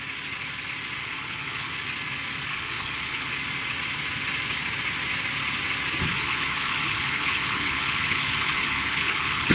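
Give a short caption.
Overhead power line arcing, a steady electrical sizzle that slowly grows louder.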